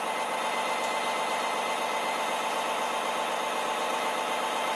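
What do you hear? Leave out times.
Scale RC fire truck running with its roof water cannon spraying: a steady mechanical hum made of many even tones.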